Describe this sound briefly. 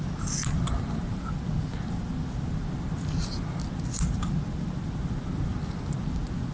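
Metal dissecting scissors snipping in a few sharp clicks.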